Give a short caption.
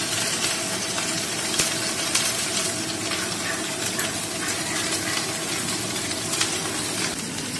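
Food sizzling steadily as it fries in hot oil in a nonstick frying pan, stirred and turned with a steel spoon.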